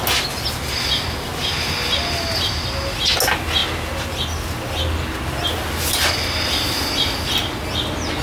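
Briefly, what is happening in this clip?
Birds chirping repeatedly in the background, with a few short, sharp clicks and taps as an alloy wheel is wiped dry with a microfiber towel.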